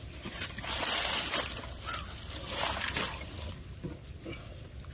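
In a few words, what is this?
water splashing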